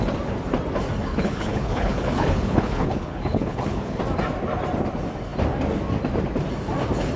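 Durango and Silverton narrow-gauge train running along the track, heard from an open passenger car: a steady rumble of wheels on rails with a rapid, irregular clatter of clicks and rattles.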